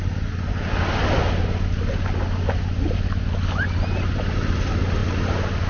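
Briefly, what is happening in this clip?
Sea waves washing onto a sand beach.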